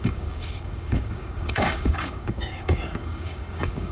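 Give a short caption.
Shovel and hoe chopping and scraping into root-filled soil while a trench is dug, giving irregular sharp strikes.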